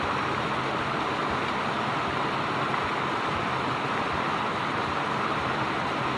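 Water pouring over a small concrete weir spillway into a stream: a steady, even rush of falling water.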